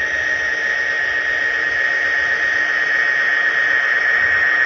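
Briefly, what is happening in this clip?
HO scale model EMD GP60 locomotive's Soundtraxx Tsunami sound decoder playing diesel running sound with a steady high whine, with the model rolling on the track, growing gradually louder as it approaches.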